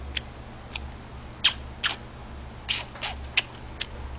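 A person chewing food close to a microphone: a scatter of faint, irregular crunches and mouth clicks.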